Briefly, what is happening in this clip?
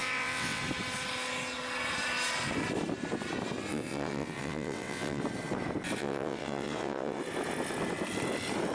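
Radio-controlled model helicopter flying in strong wind, with wind buffeting the microphone.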